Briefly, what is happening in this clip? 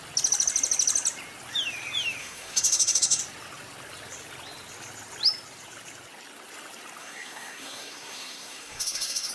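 Small songbirds chirping and singing over the steady rush of a waterfall.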